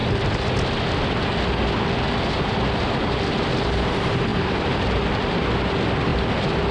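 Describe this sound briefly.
Vehicle travelling at a steady speed: one constant engine note under a loud, even rushing noise, with no revving or gear changes.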